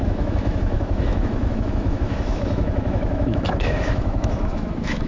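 Yamaha R15's single-cylinder four-stroke engine running at low speed as the bike creeps along, a steady low rumble, with one sharp click about three and a half seconds in.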